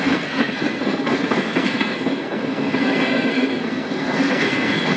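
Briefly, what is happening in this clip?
Freight train of open-top coal hopper cars rolling past close by: steel wheels clacking on the rails.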